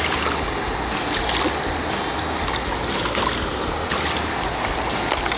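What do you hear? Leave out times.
Shallow mountain stream rushing over rocks close by, a steady wash of water with a low rumble underneath.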